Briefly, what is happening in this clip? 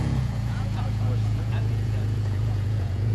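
Ferrari F8's twin-turbo V8 running at low speed, with its note rising and falling as it is revved several times.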